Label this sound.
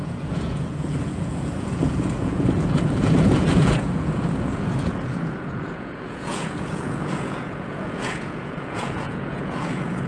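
car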